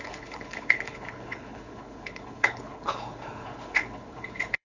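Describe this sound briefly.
Scattered light clicks and taps of a plastic pipette and small plastic cup handled in gloved hands while drizzling mica.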